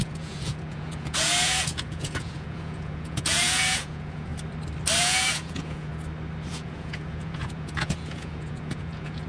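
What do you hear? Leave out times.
Ryobi cordless power screwdriver with a hex bit running in six short bursts, each a whine that rises in pitch as the motor spins up, backing screws out of an RC truck's shock tower. Light clicks of small screws and tools come between the bursts.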